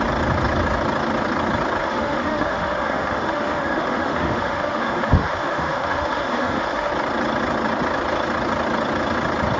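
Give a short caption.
Volvo FH 500 truck's 13-litre inline-six diesel idling steadily.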